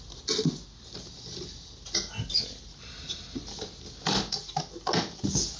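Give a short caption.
Large cardboard drone box being handled and opened: irregular knocks, taps and scrapes of the flaps and lid.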